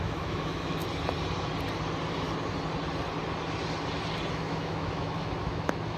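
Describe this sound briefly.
John Deere combine harvester running steadily under load while harvesting grain.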